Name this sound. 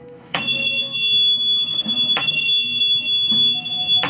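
tuning fork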